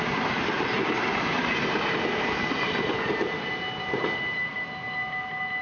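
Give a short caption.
NS VIRM double-deck electric train passing over a level crossing.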